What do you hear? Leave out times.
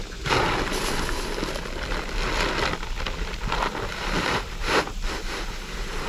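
Empty plastic corn feed sacks rustling and crinkling as they are handled and folded.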